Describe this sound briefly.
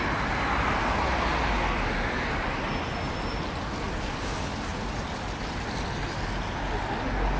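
City road traffic on a rain-wet street.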